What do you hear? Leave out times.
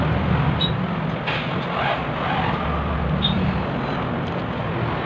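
A few small clicks and rustles of a phone's internal parts and a screwdriver being handled on bubble wrap, two sharp ticks standing out, over a steady background noise.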